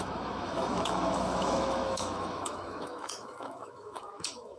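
Close-miked eating sounds: a man chewing a mouthful of rice and pork curry while his fingers mix food on a banana leaf, with sharp wet smacks about once a second. The noise is densest for the first three seconds, then quieter.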